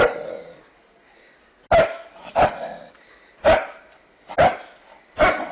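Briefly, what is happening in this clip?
A dog barking.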